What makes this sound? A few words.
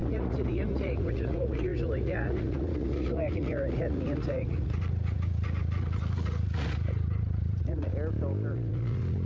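buggy engine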